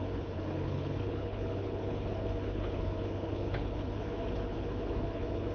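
Komatsu PW30 wheeled excavator's diesel engine running at a steady pitch as the machine drives off under its hydrostatic drive, a constant low drone.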